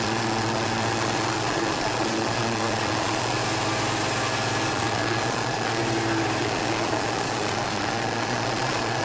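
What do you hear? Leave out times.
High-pressure drain jetter running steadily, its pump motor humming while a Mustang screwdriver nozzle blasts water through a pipe.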